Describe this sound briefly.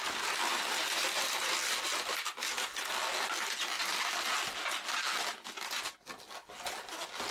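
Latex 260 modelling balloons being twisted, tied and rubbed together by hand.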